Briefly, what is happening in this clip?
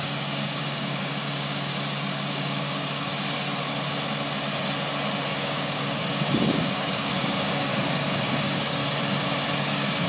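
Aebi TP450 transporter's diesel engine working steadily under load as it climbs a steep meadow pulling a loaded hay loader wagon.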